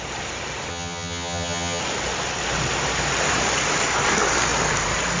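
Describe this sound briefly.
Volvo XC70 AWD wading through deep muddy water: a steady churning and splashing of water and mud that grows louder as the car comes closer.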